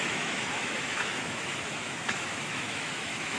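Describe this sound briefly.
Small rocky stream running and splashing down between boulders.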